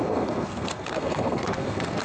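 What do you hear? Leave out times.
Wind buffeting the microphone as it moves along a concrete road: a steady low rumble, with frequent irregular clicks and knocks over it.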